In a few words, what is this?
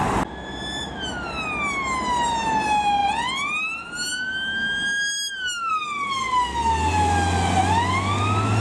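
police siren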